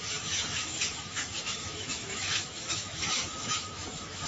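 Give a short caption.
Marker pen writing on a whiteboard: faint, irregular short rubbing strokes.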